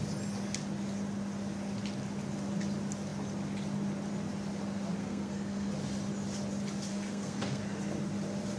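Steady low hum over a hiss of room noise, with a few faint clicks and knocks.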